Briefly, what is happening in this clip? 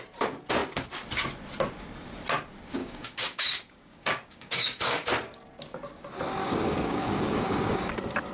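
Intermittent workshop noise: short runs of a power drill with knocks and clatter of metal and wood pieces in between.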